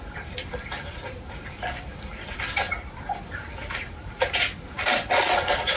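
Battery-powered spinning cat toy running, its wand turning under the fabric cover with irregular clicks and rattles that grow into a louder burst of clattering near the end.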